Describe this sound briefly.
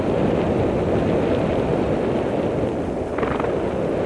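Wind buffeting the microphone of a camera riding on a moving bicycle: a steady rushing noise.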